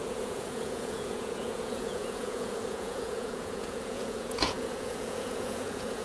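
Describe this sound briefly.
Honeybees buzzing around an opened hive as they are brushed off a frame of queen cells: a faint, steady hum.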